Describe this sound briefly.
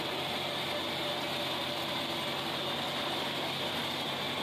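John Deere 4020 tractor's six-cylinder engine running steadily under load, heard from the operator's seat, as it pulls a John Deere 1408 rotary cutter (brush hog) through the field.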